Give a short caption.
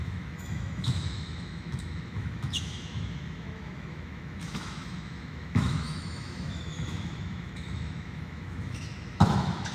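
Volleyballs being struck in serve-receive drills.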